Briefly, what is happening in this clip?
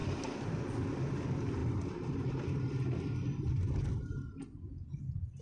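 Car driving on a wet road, heard from inside the cabin.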